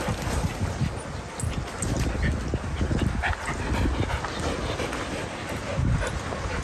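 A group of dogs at play: faint dog noises and scuffling over bark chippings, with a low rumble and a few soft thuds and no loud barking.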